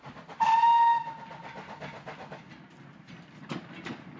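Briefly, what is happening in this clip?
Lancashire & Yorkshire Railway 'Pug' 0-4-0 saddle-tank steam locomotive hauling a short goods train past.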